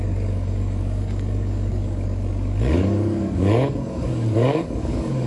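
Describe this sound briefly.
Lexus SC300's turbocharged 1JZ-GTE inline-six idling.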